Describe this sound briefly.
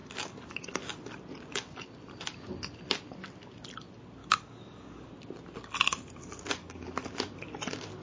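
Close-miked chewing of candied hawthorns (tanghulu): the hard sugar glaze cracks between the teeth in sharp, irregular crunches, with softer chewing in between.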